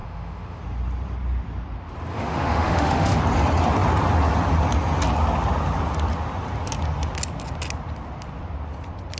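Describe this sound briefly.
A car passing by.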